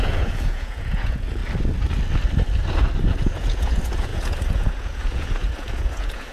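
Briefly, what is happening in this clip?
Wind buffeting the microphone in a steady low rumble during a fast mountain-bike descent, mixed with the rattle of the bike and its tyres over a rough dirt trail.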